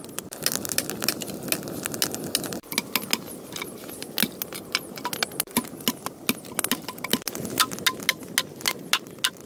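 A blade knocking against wood: a run of sharp, light knocks, irregular at first, then settling near the end into a quick steady rhythm of about three to four strokes a second.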